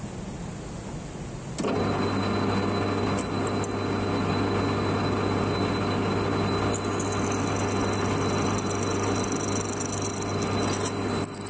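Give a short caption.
Steady hiss of heavy rain.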